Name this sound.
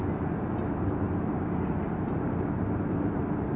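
ship engine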